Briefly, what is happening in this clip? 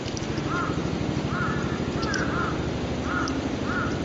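A crow cawing.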